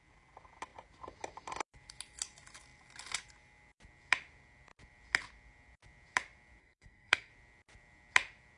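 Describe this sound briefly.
Diamond painting drill pen pressing round resin drills onto the adhesive canvas, a sharp click with each drill placed.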